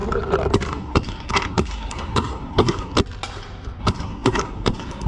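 A paintball-style gun fired shot after shot, about a dozen sharp pops at roughly two a second with uneven spacing, as the shooter tries to break a window pane.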